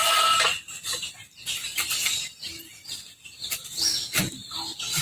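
Birds chirping over quiet outdoor ambience, with a few faint short knocks.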